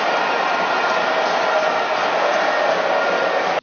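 A large stadium crowd cheering, heard as a steady, dense din that cuts off abruptly near the end.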